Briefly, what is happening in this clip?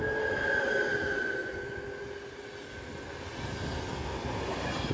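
Locomotive-hauled passenger train passing through a station: wheel and rail noise.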